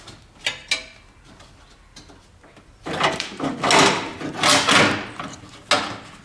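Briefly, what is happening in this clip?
Plastic under tray being worked loose and pulled down from the underside of a VW Transporter T6.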